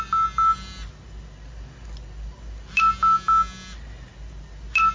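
Symbol handheld barcode scanner sounding its error alert three times, each a sharp high beep followed by quick lower beeps, with a low buzz from its vibration motor. The alert signals a rejected scan of an item already picked, warning against picking too many.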